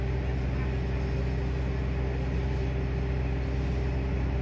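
Steady low drone of the ferry's engine machinery running while its bow ramp door is lowered, with no clanks or knocks.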